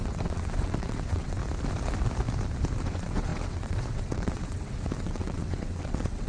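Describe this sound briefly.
Heavy rain pattering steadily on an umbrella overhead: a dense, even hiss of countless drop hits.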